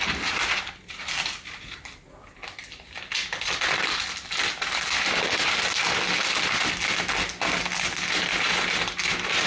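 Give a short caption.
Baking (parchment) paper being folded by hand around a fish and crimped shut into a papillote parcel, crinkling and rustling.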